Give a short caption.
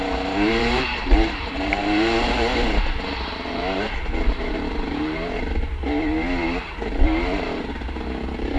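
Dirt bike engine revving up and down repeatedly as the bike rides a twisting trail.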